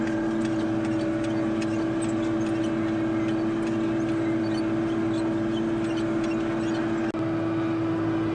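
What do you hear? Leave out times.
John Deere 4450 tractor's six-cylinder diesel engine running steadily under load while pulling a chisel plow, heard inside the cab as a strong, even hum.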